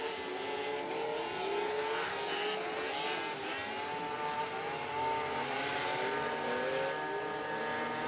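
Snowmobile engines running and revving, more than one at once, their pitches rising and falling and overlapping.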